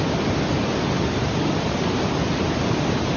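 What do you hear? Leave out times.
Waterfall pouring heavily into a rocky plunge pool.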